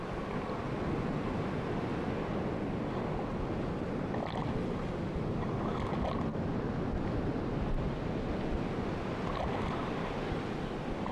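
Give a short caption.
Sea waves and surf washing steadily.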